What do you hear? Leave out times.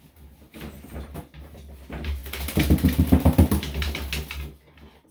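A wet Shih Tzu-Havanese dog shaking itself off.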